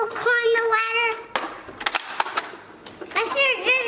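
A young child's high-pitched voice, with a few sharp clicks and knocks of hard plastic toy parts in the middle.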